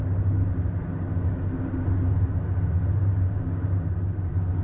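Steady low rumble of a Cessna Citation CJ3 in flight, heard inside the cockpit: airflow and twin-turbofan engine noise with a faint steady hum above it.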